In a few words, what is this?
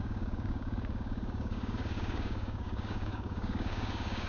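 motorcycle engine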